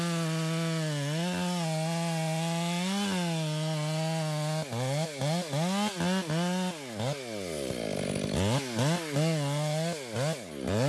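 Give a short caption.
Two-stroke chainsaw cutting into a large conifer trunk under load, its engine note wavering as it bogs and recovers in the cut.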